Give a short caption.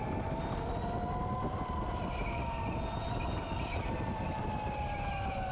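Electric go-kart motor whining as the kart is driven around an indoor track, its pitch rising and falling with speed, over a steady low rumble.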